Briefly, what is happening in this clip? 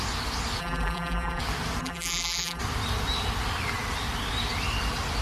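Steady rain hiss with birds calling over it.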